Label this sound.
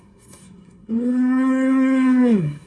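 human hum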